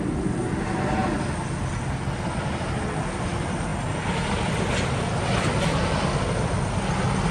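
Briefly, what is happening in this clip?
Diesel semi-truck engines running and pulling through an intersection among passing road traffic.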